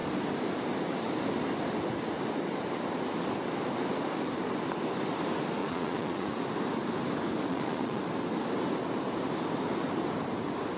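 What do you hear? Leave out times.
Ocean surf breaking on a beach: a steady, loud wash of waves.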